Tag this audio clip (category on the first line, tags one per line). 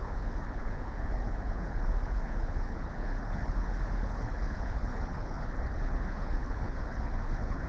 Soundscapes > Nature
data-to-sound
Dendrophone
artistic-intervention
alice-holt-forest
field-recording
weather-data
sound-installation
nature
phenological-recording
soundscape
modified-soundscape
natural-soundscape